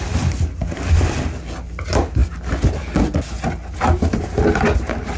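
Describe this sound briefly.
Shipping box being opened by hand: packing material crinkling and rustling, with scattered sharp clicks and knocks.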